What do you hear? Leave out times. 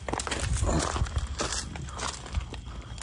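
Footsteps climbing over rock, dry grass and fallen leaves, with irregular crunches and scrapes.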